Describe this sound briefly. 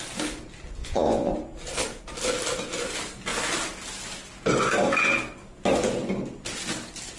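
Clear plastic blender jars, lids and blade assemblies being handled and set down on a hard table: irregular knocks and clatter. Between the knocks, the plastic wrapping crinkles as the jars are unwrapped.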